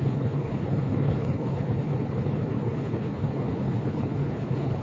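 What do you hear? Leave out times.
Steady airliner cabin noise, a low drone of engines and airflow.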